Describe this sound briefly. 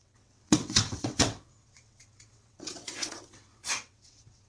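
Corded electric drill with a 3 mm bit running, boring a hole through a plastic LEGO pneumatic cylinder inlet.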